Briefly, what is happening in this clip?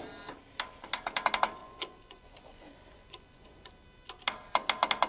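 Farmall M's starter solenoid clicking with no engine cranking.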